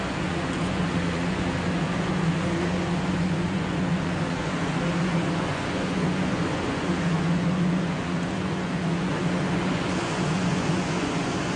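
Kawasaki R211 subway train coming to a stop at the platform and standing there, its onboard equipment giving a steady hum with a low tone over a wash of station noise.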